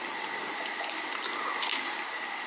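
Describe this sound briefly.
Fingernails picking and peeling tape and plastic wrap off a small lithium-polymer pouch cell: faint, scattered clicks and crinkles in a few short clusters.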